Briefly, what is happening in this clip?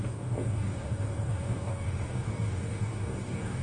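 Steady low mechanical hum from the parked car.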